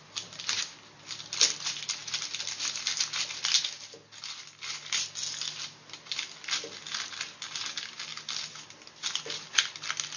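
Plastic spatula scraping under baked chocolate cookies and crinkling the parchment paper on a baking pan, in a run of irregular rustles and scrapes.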